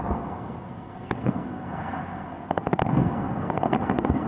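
Aerial fireworks bursting: two sharp single bangs in the first second and a half, then two quick runs of rapid pops around three and four seconds in.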